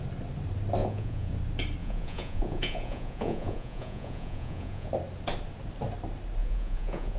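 Light plastic clicks and knocks from a toddler's plastic ride-on toy being handled and pushed on carpet, irregularly spaced, with one louder knock about two seconds in.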